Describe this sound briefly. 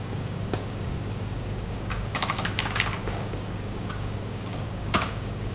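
Typing on a computer keyboard: irregular bursts of keystroke clicks with pauses between them, over a steady low hum.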